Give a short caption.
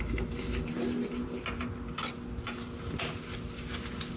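Scattered small clicks and taps of a screwdriver and fingers on the screws, nuts and chrome housing of a motorcycle's front-fender tip light being put back together.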